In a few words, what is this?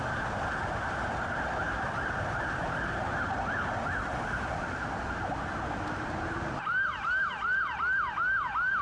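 emergency siren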